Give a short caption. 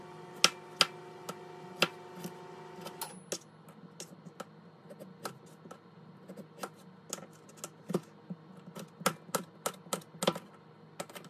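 A kitchen knife chopping cucumber on a plastic cutting board: sharp, irregular knocks of the blade hitting the board, in quick runs.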